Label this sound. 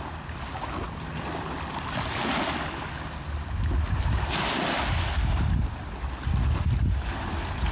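waves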